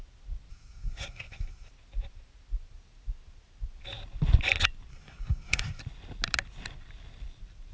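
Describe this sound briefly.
Low, unsteady wind rumble on the microphone, with irregular short scraping and rustling sounds.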